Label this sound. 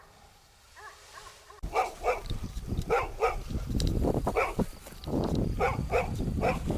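dog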